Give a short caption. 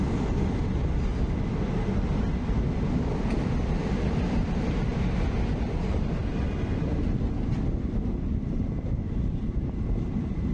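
Passenger trains running side by side on adjacent tracks, heard from an open coach doorway: a loud, steady rumble of wheels on rails with a clickety-clack rattle over the track.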